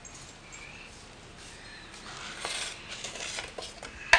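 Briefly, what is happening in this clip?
Cups and a mug clattering and knocking together as a toddler pulls them off a cabinet shelf.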